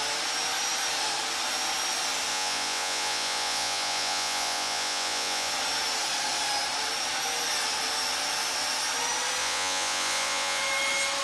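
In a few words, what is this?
biscuit joiner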